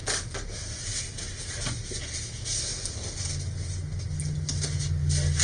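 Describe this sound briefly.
Stiff embossed paper wrap rustling and crinkling in short bursts as hands wrap it around a paper model rocket transition, lift its tacky edge back off and press it down again.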